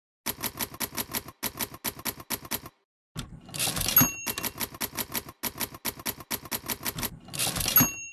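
Manual typewriter keys clacking in quick runs of about six strokes a second, broken by short pauses. About halfway through, a carriage-return sweep ends in a single ring of the bell, then the typing resumes, and another carriage-return sweep starts near the end.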